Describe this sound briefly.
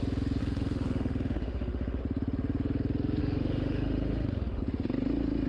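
Yamaha Raptor 700R quad's single-cylinder four-stroke engine running under way on a dirt trail.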